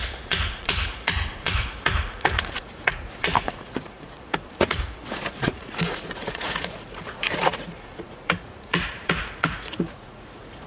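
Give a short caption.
Knife being batoned through dead wood: a wooden baton knocking on the spine of a fixed-blade knife to split the wood.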